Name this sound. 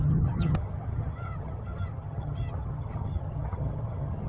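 bird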